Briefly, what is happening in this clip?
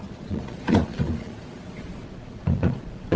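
Groceries being put away in a refrigerator: a string of light knocks and clunks as containers and bottles are set down on the shelves and door bins.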